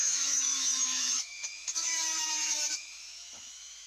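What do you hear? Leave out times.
Dremel-type rotary tool with a metal cut-off disc cutting through a metal anchor bolt. It makes a high whine whose pitch sags each time the disc bites into the metal and climbs back as the pressure eases.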